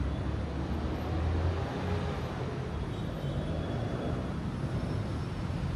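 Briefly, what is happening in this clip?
Steady city road traffic: engines and tyre noise.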